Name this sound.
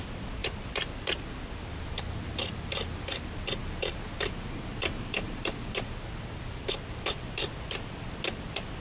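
clicks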